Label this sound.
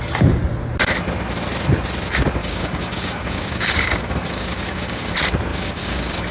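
spray can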